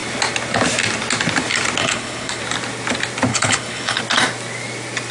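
Keystrokes on a computer keyboard, a string of separate clicks at an uneven pace as a setup password is typed in, with one sharper click about four seconds in.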